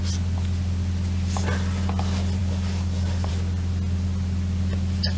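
Fingers and fingernails handling a plastic powder compact: soft scattered clicks and light taps on its case and lid, the sharpest near the end. Under them runs a steady electrical hum and hiss from the camera's built-in microphone.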